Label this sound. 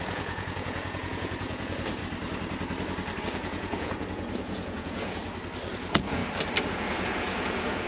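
UTV engine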